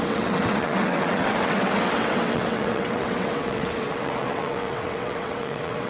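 Ice rink ambience: a steady hum under a rushing noise that swells about half a second in and then slowly eases, with skaters gliding on the ice.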